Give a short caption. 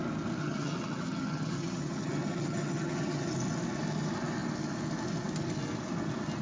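Gas grill burners running: a steady, even low rush with no breaks.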